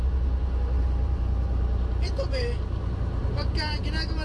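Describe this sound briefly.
Steady low drone of a semi-truck's engine and road noise heard inside the cab, with voices talking at intervals over it.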